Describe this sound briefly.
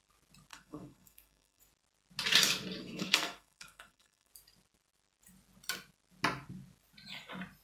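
Lego plastic pieces clicking and clattering as the helicopter's rotor blades are handled and fitted together: scattered small clicks.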